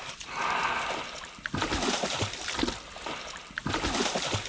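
Water splashing and sloshing: a rush of water in the first second or so, then a run of irregular short splashes.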